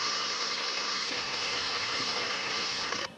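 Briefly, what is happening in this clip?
Chain hoist lifting a wooden basket wine press.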